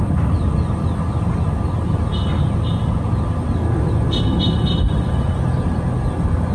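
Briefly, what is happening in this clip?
Mitsubishi Heavy Industries split-type air conditioner outdoor unit running steadily: an even fan rush over a low hum with several steady tones, and no shutdown yet.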